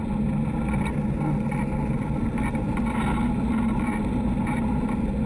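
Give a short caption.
Sportfishing boat's engines running with a steady low drone at trolling speed, swelling briefly a few times.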